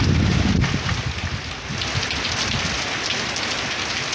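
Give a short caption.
Heavy rain pouring down in a dense, steady hiss.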